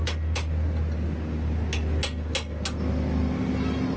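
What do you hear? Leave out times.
Runs of sharp metal taps and knocks, several strikes in quick succession, from hand tools working on the steel shell of a refrigerator compressor clamped in a vise. A machine hums low underneath through the first part.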